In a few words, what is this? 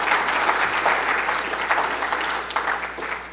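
applause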